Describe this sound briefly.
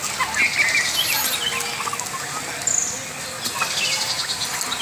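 A flock of domestic turkeys making scattered short, high calls and peeps.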